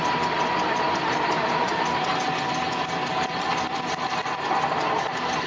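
Drill press running with its bit cutting down through a metal block: a steady motor hum with a fast, even ticking over it.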